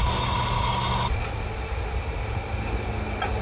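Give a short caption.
Propane camp stove burning under a frying pan of sliced sausage with a low steady rumble, and insects chirping in the night air.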